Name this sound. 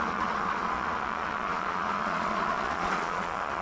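jet aircraft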